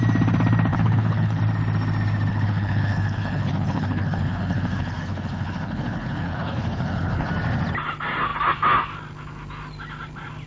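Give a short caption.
Mi-8-type military transport helicopter running close by as it lands: rapid rotor chop over a steady low drone and a high turbine whine that falls slowly in pitch.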